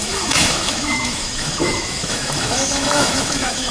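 A single sharp crack about half a second in, over a faint background.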